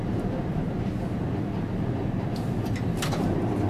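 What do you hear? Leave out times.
Series 2800 tram running along the track, heard from the driver's cab: a steady rumble of wheels and motors with a few sharp clicks over the rails.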